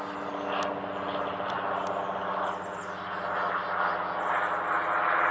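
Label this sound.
engine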